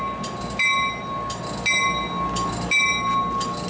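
NJ Transit commuter train's bell ringing steadily, about one stroke a second, each stroke ringing on. Under it runs a steady high-pitched whine.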